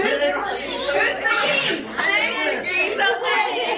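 Many people in a large room talking and calling out over one another at once.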